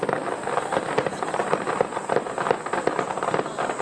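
Aerial fireworks display bursting in quick succession: a dense, continuous run of bangs and crackles with no single standout boom.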